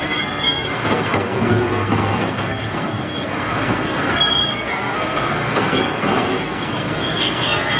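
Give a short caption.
Heavy construction machinery working on a railway track site: diesel engines running under a continuous rumble, with scattered metallic clanks. Reversing alarms beep in regular pulses through much of it.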